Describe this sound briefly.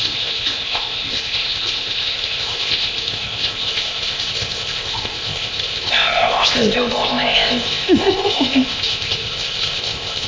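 Kitchen faucet running into a stainless steel sink, with water splashing over hands as soap lather is rinsed off.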